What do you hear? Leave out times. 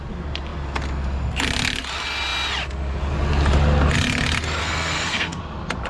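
Cordless Milwaukee impact wrench undoing the half-shaft nuts on a lorry's drive-axle hub so the half shaft can come out.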